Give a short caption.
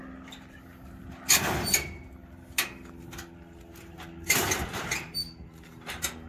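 Metal clunks and clicks from the latch and hood of a 1957 Chevrolet 210 sedan as it is worked open.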